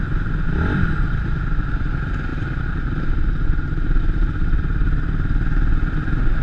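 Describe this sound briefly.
Trail motorcycle engine running steadily on the road, heard from a helmet-mounted camera with wind rushing over the microphone.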